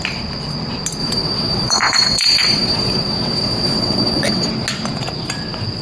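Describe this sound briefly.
Metal parts of an angle grinder clinking and knocking against each other and the stone countertop as its gear-head housing is unscrewed and taken off, in scattered clinks, several of them in quick clusters. A steady high thin whine runs behind.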